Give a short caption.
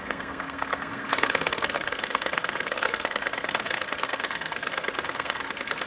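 A machined metal spinning disc whirling down on its edge on a glass tabletop, like an Euler's disk.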